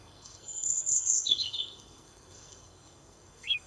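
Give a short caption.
Songbirds singing: a string of high, varied phrases of chirps and trills with short pauses between them, some of them quick runs of repeated notes.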